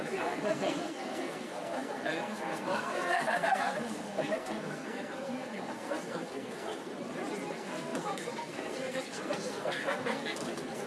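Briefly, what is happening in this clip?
Crowd chatter: many people talking at once.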